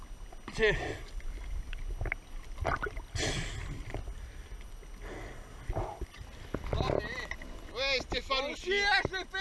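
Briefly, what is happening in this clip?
Water splashing and sloshing against a diver and an inflatable boat as a speared ray is handed up over the side, heard from a camera at the waterline. There are irregular splashes.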